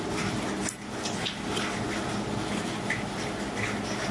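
Soaked seeraga samba rice tipped into a pot of boiling biryani water, the water bubbling and popping steadily with scattered small ticks. Two sharp clicks about a second in and half a second later.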